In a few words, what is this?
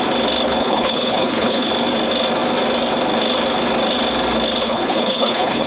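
metal lathe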